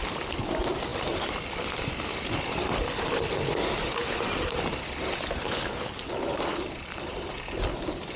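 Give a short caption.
A bicycle's freehub ticking as the bike is wheeled along, with scattered clicks and knocks.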